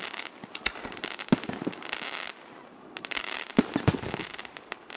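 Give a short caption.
Fireworks display: aerial shells bursting in a rapid, irregular series of sharp bangs, with stretches of crackling between them.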